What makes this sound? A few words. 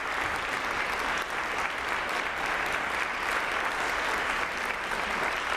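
applause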